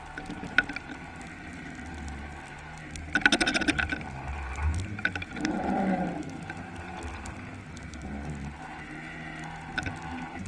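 Underwater sound through a camera housing lowered on a bottom-fishing rig: a steady low rumble with water noise, scattered clicks and knocks, a quick rattle of clicks about three seconds in and a short warbling sound about five and a half seconds in.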